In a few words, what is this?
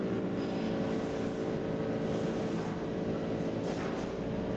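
machinery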